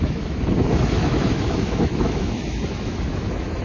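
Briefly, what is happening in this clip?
Choppy sea waves washing against the shore, with wind buffeting the microphone; the rushing noise swells and eases now and then.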